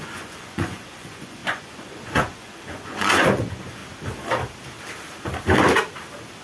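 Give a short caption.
A string of soft thumps and rustles from bare feet moving on carpet and balloons being handled and set down.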